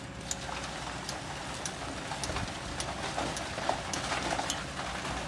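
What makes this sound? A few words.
excavator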